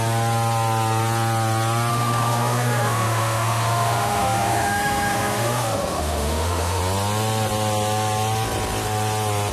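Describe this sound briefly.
Two-stroke chainsaw at full throttle, ripping a plank lengthwise off a squared timber.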